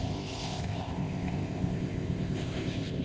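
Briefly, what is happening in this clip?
A pack of dirt bikes and ATVs riding past close by, their engines running together as loud, steady engine noise.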